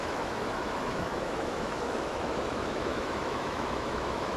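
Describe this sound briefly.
Steady rush of a shallow, rocky stream flowing through a riffle.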